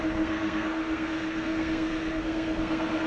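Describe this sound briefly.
Twin turbofan engines of a Boeing 777-200ER running at low taxi power as the airliner rolls slowly by: a steady whine with a constant tone over a broad rush of engine noise.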